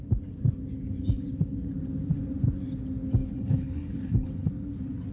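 Dramatic background track: a steady low drone under a deep, even thump about three times a second, with a brief higher gliding tone about three and a half seconds in.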